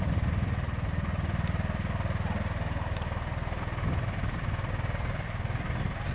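Bell Boeing V-22 Osprey tiltrotor taxiing with its nacelles upright: the twin turboshaft engines and big proprotors give a steady, rapid low throbbing that slowly grows quieter.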